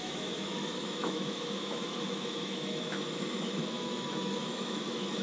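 Navien NCB-240 combi boiler running with its combustion fan on: a steady hum with a higher whine over it. This is the boiler's ordinary running noise, not the vibration noise that is blamed on the fan motor.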